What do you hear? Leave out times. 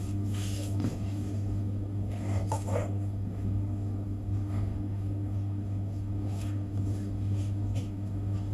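Gloved hands handling thin spring-roll wrappers, giving soft rubbing and rustling, with a few light scrapes and clinks of a spoon in a stainless steel colander of lumpia filling. A steady low hum runs underneath.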